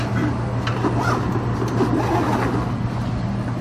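Zipper on a Mares Cruise Roller dive gear bag being drawn closed: scratchy zipping with fabric rustling, over a steady low hum.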